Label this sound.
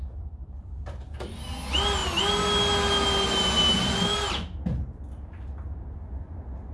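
power drill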